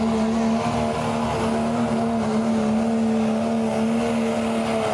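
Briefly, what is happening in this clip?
Turbocharged diesel engine of a Dodge Ram pulling truck running at high revs under full load as it drags the pulling sled. The note holds nearly steady and sags slightly.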